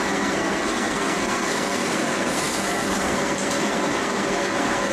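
Steady hum and hiss of room ventilation or equipment fans, with a brief soft hiss about two and a half seconds in.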